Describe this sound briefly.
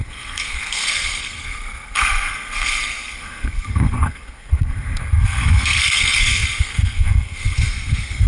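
Handling noise from a body-worn camera as an airsoft player moves and turns with a rifle: rustling and rumbling.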